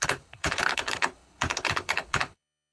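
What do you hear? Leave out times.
Computer keyboard typing.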